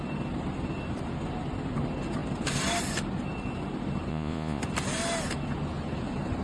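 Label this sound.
workshop ambience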